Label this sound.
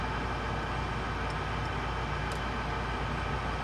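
lathe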